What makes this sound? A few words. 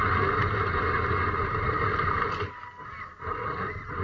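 RC car motor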